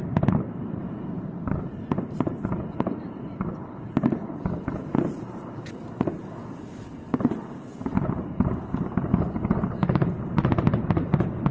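Aerial firework shells bursting in a string of bangs with crackling. The bangs come a second or so apart at first, then thicken into rapid crackling from about eight seconds in.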